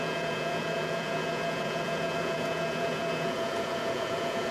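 Flashforge Dreamer NX 3D printer starting a print: its fans run with a steady whir while its stepper motors whine as the build platform rises toward the nozzle, the whine stopping about three and a half seconds in.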